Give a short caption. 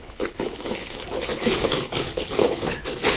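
Packaging rustling and crinkling as a handbag is handled and unwrapped.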